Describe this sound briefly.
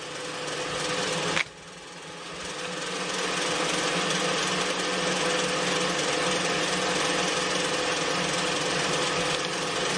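Embroidery machine stitching at speed, a steady rapid mechanical chatter with a hum.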